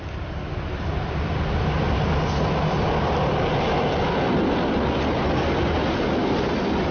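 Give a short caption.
Freight train hauled by vintage S-class-led diesel locomotives.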